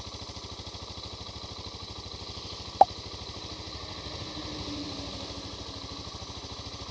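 Suzuki DR650 single-cylinder engine idling with a steady, rapid, even beat. A single sharp click comes about two and a half seconds in.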